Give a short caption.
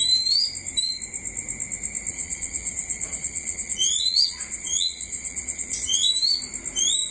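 Bird chirping: short, high, rising chirps in quick little series, several times over, over a steady high trill with a fast pulse.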